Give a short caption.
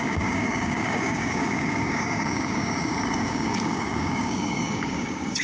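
Gas torch running steadily on a small furnace melting gold.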